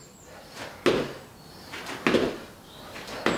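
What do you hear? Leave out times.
Two people's trainers landing together on rubber gym floor tiles from repeated squat jumps.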